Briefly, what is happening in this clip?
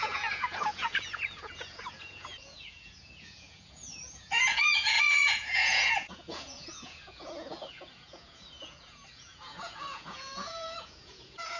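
A flock of chickens clucking and calling, with roosters crowing several times.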